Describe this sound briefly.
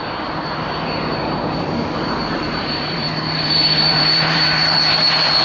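Rolls-Royce Dart turboprop engines of Hawker Siddeley Andover C1 aircraft in a low flypast: a high whine over the propeller drone.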